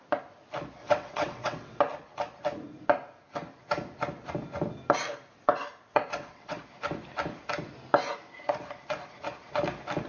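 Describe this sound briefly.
Chef's knife rock-chopping fresh herbs fine on a wooden cutting board.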